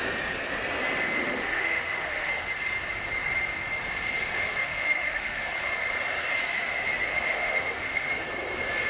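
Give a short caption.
Twin General Electric J79 turbojets of an F-4EJ Kai Phantom running at low power with a steady jet roar and high whine, as the jet moves from the last-chance check out toward the runway.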